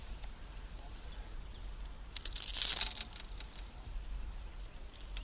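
A hooked northern pike splashing at the water's surface as it is brought to the boat, with one short loud burst of splashing about two and a half seconds in; scattered small clicks before and after.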